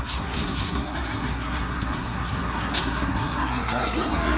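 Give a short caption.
Footsteps squelching through mud and puddle water on a waterlogged footpath, over a steady low rumble.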